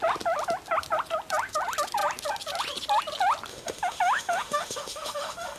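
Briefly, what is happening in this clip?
Guinea pigs wheeking.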